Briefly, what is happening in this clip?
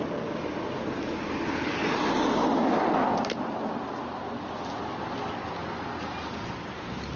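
Kaabo Wolf King GT electric scooter riding along with its hub motors whining under a rush of wind and road noise.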